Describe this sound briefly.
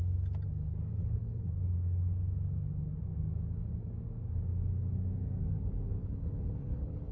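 Cabin sound of a 2011 Chevrolet Traverse's 3.6-litre V6 accelerating on the road.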